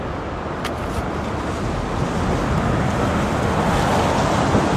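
Storm wind rushing over a phone's microphone: a steady rush of noise that grows a little louder over the second half, with a brief click about half a second in.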